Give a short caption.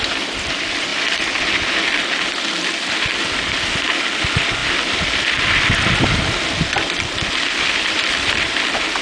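Riding a mountain bike along a dirt and gravel road: a steady rush of wind and tyre noise, with frequent low bumps and knocks as the bike jolts over the rough surface.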